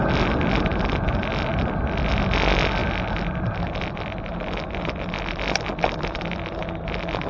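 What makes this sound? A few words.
bicycle ride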